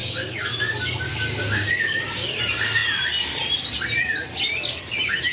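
A crowd of canaries chirping and calling over one another, many short, quick calls overlapping without a break.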